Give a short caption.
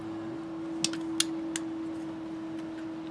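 Metal and plastic parts of a power window regulator being handled and fitted together: scattered light clicks and ticks.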